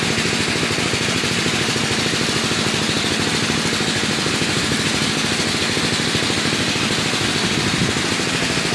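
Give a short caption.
A steady engine-like mechanical drone, running evenly with a fast low pulsing and no change in pitch or level.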